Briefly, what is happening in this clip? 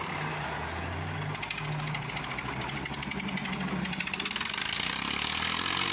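Swaraj tractor diesel engine running loud at steady high revs.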